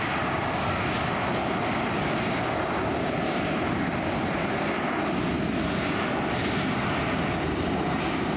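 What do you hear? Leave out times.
Aircraft engines running, a loud steady roar.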